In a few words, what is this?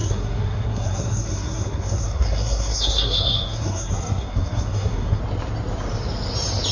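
bird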